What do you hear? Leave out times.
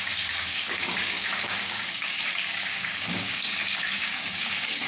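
Potato chunks frying in hot oil in a kadai: a steady sizzle, with a few sharp clicks scattered through it.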